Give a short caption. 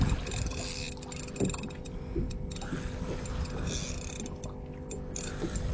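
Spinning reel being cranked to wind in line, its gears whirring, over a steady faint hum and uneven low rumble that swells a few times.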